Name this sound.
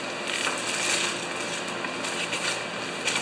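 plastic bag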